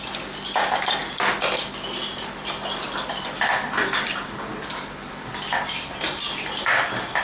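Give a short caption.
Wooden lace bobbins clicking and clacking against each other as they are crossed and twisted over lace pillows, in irregular clusters of light clicks.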